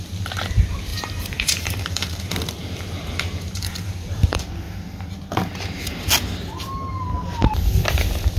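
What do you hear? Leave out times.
Foil wet-food pouch crinkling and rustling in the hand, with scattered sharp clicks and taps as its plastic spout cap is twisted off and the food is squeezed out.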